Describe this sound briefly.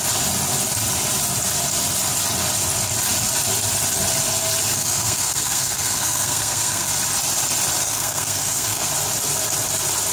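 Longanisa sausages sizzling steadily as they fry in oil in a nonstick frying pan, with a few faint ticks.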